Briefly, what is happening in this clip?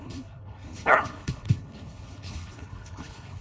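Week-and-a-half-old puppies whimpering and squealing.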